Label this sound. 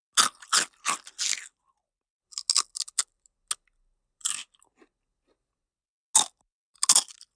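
chewing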